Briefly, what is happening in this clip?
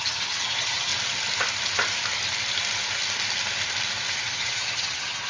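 Poppy seed paste and nigella seeds sizzling steadily in hot mustard oil in a nonstick kadai, with a few faint clicks.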